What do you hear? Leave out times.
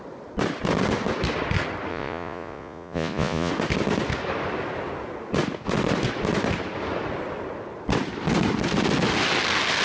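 Fireworks going off.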